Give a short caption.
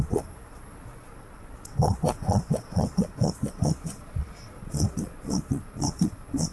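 Tailor's scissors snipping through blouse fabric along a chalked cutting line.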